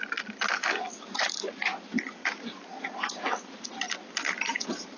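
Light, irregular clicks and crackles of hand work on a plastic motorcycle wheel cover: its plastic pieces and a small plastic bag of nuts and bolts being handled and fitted.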